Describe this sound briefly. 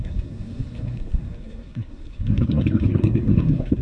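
Scuba diver breathing through a regulator, heard underwater.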